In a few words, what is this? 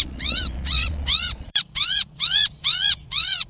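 bird call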